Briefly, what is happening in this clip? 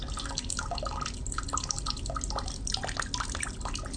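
A thin stream of water falling from a small nozzle and splashing steadily below in a quick run of small drip-like spatters.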